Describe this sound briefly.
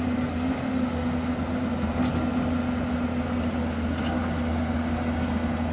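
Hyundai crawler excavator's diesel engine running steadily under digging load, with a few faint knocks of the bucket on rock.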